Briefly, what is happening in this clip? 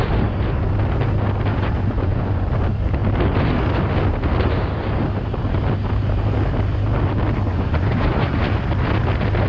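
Wind buffeting the action camera's microphone over the steady running of a Honda Click 125i scooter's single-cylinder engine, climbing uphill with a passenger aboard. The noise stays even, with no distinct knocks or changes.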